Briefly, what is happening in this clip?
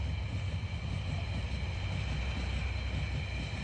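Empty ore train of TasRail DQ class diesel locomotives and ore wagons running past with a heavy, steady engine drone.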